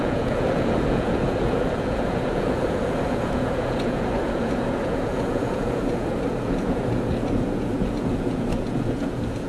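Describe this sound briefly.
Steady road and engine noise of a moving car heard from inside the cabin.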